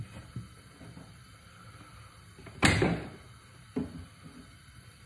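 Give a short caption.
Kitchen handling knocks.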